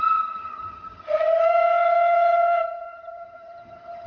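Steam whistles of a Beyer-Peacock 2-4-0T tank locomotive on the Isle of Man Steam Railway. A higher-pitched whistle ends about half a second in. About a second later a louder, lower-pitched whistle sounds for about a second and a half, then dies away.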